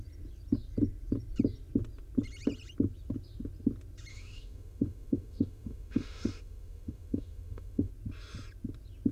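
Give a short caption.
Barn owl nestlings hissing.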